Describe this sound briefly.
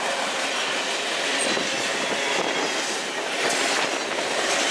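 Freight cars of a long CSX train rolling past close by: a steady rumble and clatter of steel wheels over the rail joints.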